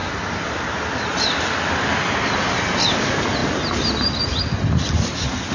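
Small birds chirping over a steady outdoor background hiss: a few short, high chirps, then a quick run of them a little past the middle. Low rumbling thumps come in near the end.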